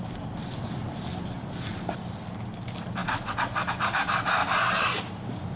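Chef's knife sawing through a Korean blood sausage (sundae) on a wooden cutting board: a quick rhythmic rasp of the blade working through the chewy casing for about two seconds past the middle, over a faint low hum.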